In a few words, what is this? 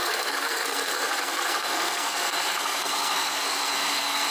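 power drill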